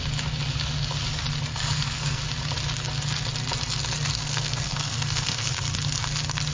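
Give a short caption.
Chicken pieces sizzling steadily as they pan-fry in a nonstick frying pan, over a steady low hum.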